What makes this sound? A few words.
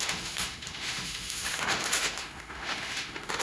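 paper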